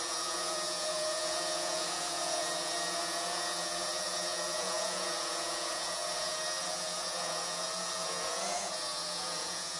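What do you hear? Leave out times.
JDRC JD-20S small quadcopter's motors and propellers whining steadily in flight, several steady tones together.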